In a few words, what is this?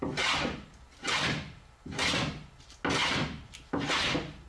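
hand plane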